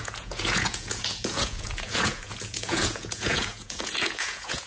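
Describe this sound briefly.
Pink slime mixed with floam beads being squeezed, poked and stretched by hand: quick runs of sticky crackling and popping clicks.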